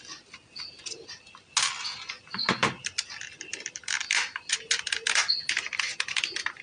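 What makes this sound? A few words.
screwdriver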